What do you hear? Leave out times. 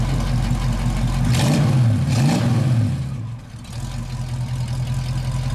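A 1966 Ford Mustang's 289 V8 idling steadily through its dual exhaust.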